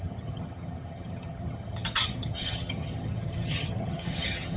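A few short rustles and scrapes as hands work the rice cooker's wiring and white plastic housing, over a steady low hum.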